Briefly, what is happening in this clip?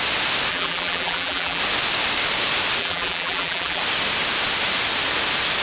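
Steady static hiss from an RTL2832U/R820T2 SDR dongle receiving AM on an air-band frequency with no transmission on the channel.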